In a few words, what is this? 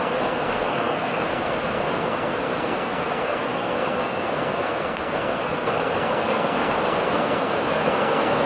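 rain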